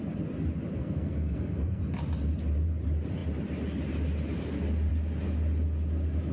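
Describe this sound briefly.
BKM-60102 tram running along the rails, heard on board.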